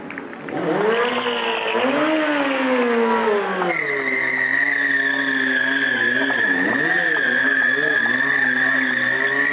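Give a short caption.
A stunt sport motorcycle's engine revving up and down repeatedly.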